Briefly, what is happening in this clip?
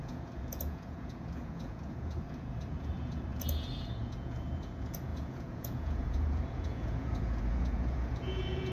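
Steady low background rumble.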